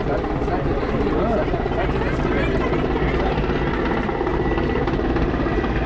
Island Hvar, helicopters above Stari Grad - low flight
poeple in the street and cafes, crickets, helicopters